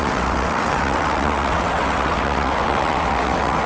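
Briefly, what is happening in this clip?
Steady roar of road traffic on a busy multi-lane avenue: tyre and engine noise from a continuous stream of cars, buses and trolleybuses.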